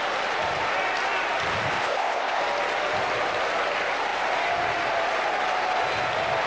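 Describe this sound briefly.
Congregation applauding steadily and faintly, with voices calling out under it.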